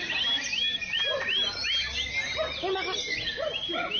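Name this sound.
songbird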